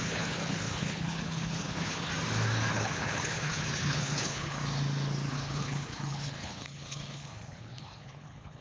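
A motor vehicle passing close by on a highway: engine hum and road noise that swell, hold with the engine note shifting in pitch, and fade away near the end.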